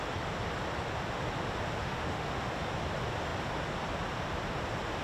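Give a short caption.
Steady, even outdoor rushing noise with no calls or distinct events.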